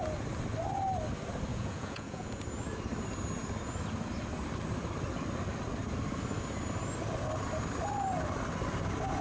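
A bird giving short hooting notes that rise and fall, in runs of two or three about a second apart, over a steady low rumble. Thin high whistles come now and then, and there is a single sharp click about two seconds in.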